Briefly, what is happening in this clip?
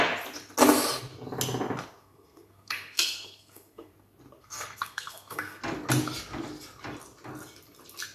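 Two people eating starch swallow with okra and banga soup by hand, close to the microphone: wet smacking, slurping and finger-sucking in irregular bursts with short pauses.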